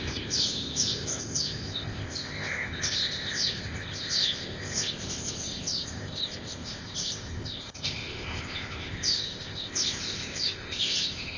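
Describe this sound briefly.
Many small birds chirping and twittering without pause.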